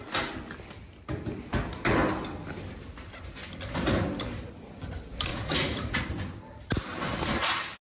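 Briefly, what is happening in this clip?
Pop-riveting galvanized sheet steel with a Stanley MR 99 hand riveter: irregular clicks and sharp snaps as the handles are squeezed and the rivet mandrels break.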